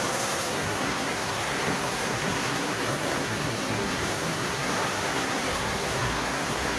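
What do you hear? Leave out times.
Paint spray gun, powered by a refrigerator compressor, hissing steadily as it sprays.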